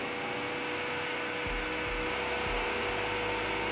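Transmission dyno spinning a 47RE automatic transmission in reverse: a steady mechanical hum with a constant tone running through it. It grows a little louder about two seconds in as the dyno is run up toward about 2,000 rpm.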